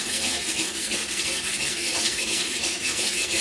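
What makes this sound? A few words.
knife sharpening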